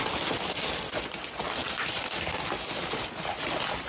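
Plastic snack bags crinkling and rustling as they are pulled out and handled, a continuous crackle of many small sharp crinkles.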